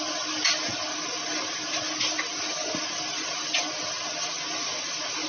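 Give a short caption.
Wooden rolling pin rolling dough puris on a rolling board, heard as a few light, sharp clicks and taps.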